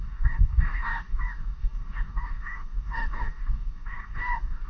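A flock of about 30 snow geese calling in flight: many short honks scattered through the whole stretch, some overlapping.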